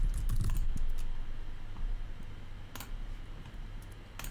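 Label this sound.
keyboard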